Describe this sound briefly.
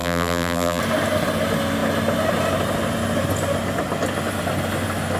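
Hydraulic excavator's diesel engine running steadily while working.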